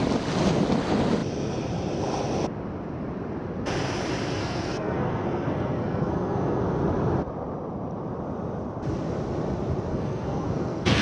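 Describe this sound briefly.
Wind buffeting the microphone over the wash of surf on a beach, the sound changing abruptly several times.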